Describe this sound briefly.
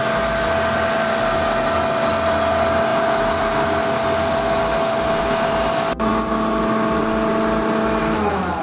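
Airman screw air compressor running unloaded, a steady hum with a whine in several tones.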